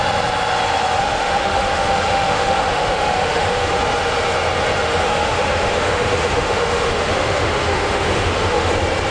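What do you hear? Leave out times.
The BMW M5 E39's wheels and drivetrain coasting down on the dyno rollers after a pull.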